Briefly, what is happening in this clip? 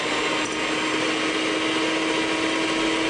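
Electric hand mixer whipping egg whites into meringue in a glass bowl.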